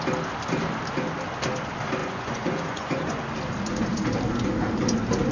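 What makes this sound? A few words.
dripping water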